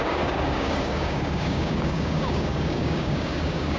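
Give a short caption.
Strong wind buffeting the microphone on a ferry's open deck, over the steady rush of a choppy sea and a low drone underneath.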